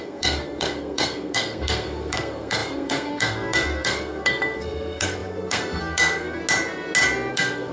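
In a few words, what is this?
hammer on anvil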